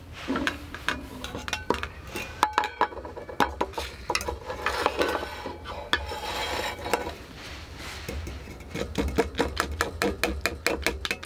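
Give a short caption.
Stainless steel camp cups and a wire-mesh strainer clinking and scraping as food is handled and pressed in the sieve, with stretches of fast rasping scrapes against the mesh.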